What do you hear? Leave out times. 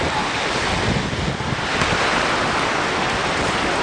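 Steady wind rushing and buffeting the camcorder microphone, mixed with the wash of low surf.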